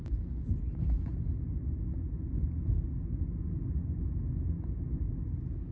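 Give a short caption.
Steady low road and engine rumble inside a moving car's cabin.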